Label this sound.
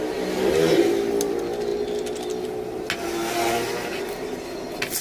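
engine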